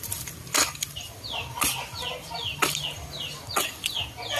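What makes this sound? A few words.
hoe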